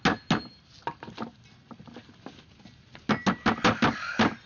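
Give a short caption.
A cleaver chopping lemongrass stalks on a wooden chopping block.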